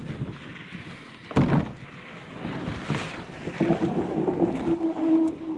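Canoe hull scraping as it is slid along wooden log rails, with a sharp knock about a second in. Over the last two seconds the hull rubbing on the wood gives a steady groaning squeal.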